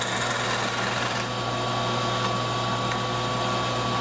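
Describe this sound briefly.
Drill press motor running steadily while it bores a dowel hole in a plywood rib.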